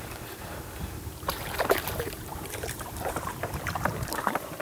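A hooked crappie thrashing at the surface, irregular water splashes starting about one and a half seconds in, over a low rumble of wind and water against the boat.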